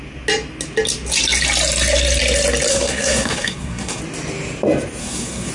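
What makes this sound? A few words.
pouring water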